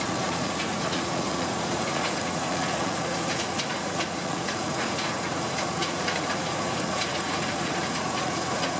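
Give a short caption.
Minneapolis-Moline corn sheller running steadily under load, driven by an Allis-Chalmers WD45 tractor: a constant machine noise with a thin steady whine and a continuous patter of rattles as ear corn is shelled and kernels and cobs pour out.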